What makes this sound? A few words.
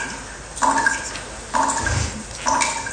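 soundtrack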